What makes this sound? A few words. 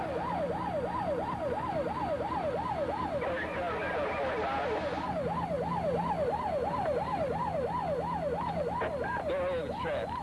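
siren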